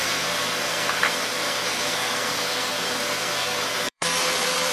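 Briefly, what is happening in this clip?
Steady background hiss with a faint, steady electrical hum.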